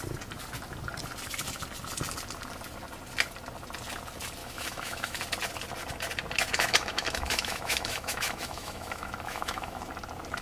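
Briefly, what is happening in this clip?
A wooden spoon stirring thick tomato-and-bean chili in a stainless steel pot on the stove.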